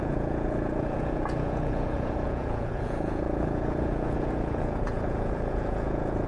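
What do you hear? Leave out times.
Honda SL230's single-cylinder four-stroke engine with an aftermarket muffler, ridden slowly over rough dirt trail.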